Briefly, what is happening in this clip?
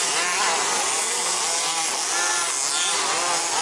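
Several electric 1/10-scale 2WD remote-control buggies racing on a dirt track, their motors whining in overlapping tones that rise and fall with the throttle, over a steady hiss from the track.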